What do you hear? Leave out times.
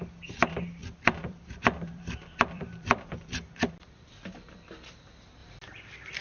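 A large knife cutting into fresh bamboo shoots, giving a run of sharp, irregular crunching cuts, along with the tough husk leaves being torn off the shoots.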